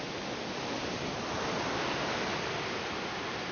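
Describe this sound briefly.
Ocean surf breaking on a sandy beach.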